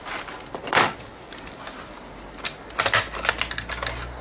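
Plastic clicks and taps as the side panel of a JVC GY-DV300 camcorder is unclipped and lifted off: one sharp click about a second in, then a quick run of clicks around three seconds in.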